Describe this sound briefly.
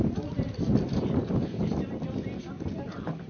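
Hoofbeats of a harness-racing horse close by, over indistinct voices of people talking.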